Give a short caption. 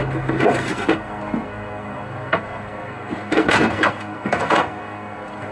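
Cast iron grinder parts being handled in and out of a plastic tub and set down on a metal tray: scattered knocks and clinks in several clusters.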